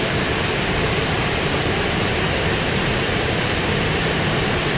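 Steady rush of Snoqualmie Falls, a large waterfall: an even roar of falling water with no breaks.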